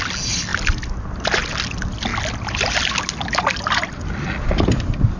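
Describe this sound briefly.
Small crappie splashing at the surface beside a kayak as it is lifted out on the line, with a quick run of water splashes and drips.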